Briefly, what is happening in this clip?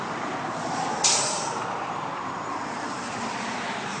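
Steady outdoor vehicle and traffic noise.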